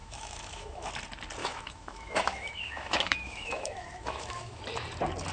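Thin stream of water from an outdoor garden tap trickling onto bare feet and gravel, faint, with a few light clicks and a brief high squeak a little past the middle.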